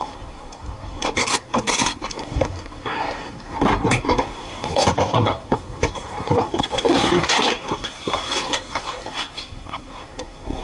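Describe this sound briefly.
Irregular clicks, knocks and clatter of hard plastic and metal as hands work at the factory ECU and its wiring-harness plugs in a car's footwell.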